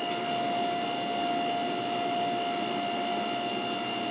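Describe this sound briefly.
EZ Boardwalk Jr. band sawmill running steadily: the engine's hum with a steady high whine.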